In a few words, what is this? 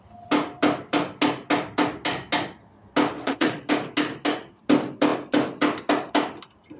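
hammer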